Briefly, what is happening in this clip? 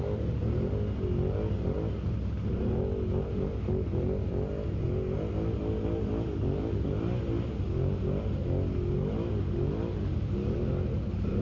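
ATV engine running under load through mud and water, its pitch rising and falling continuously as the throttle is worked.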